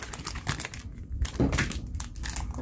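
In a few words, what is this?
card pack wrapper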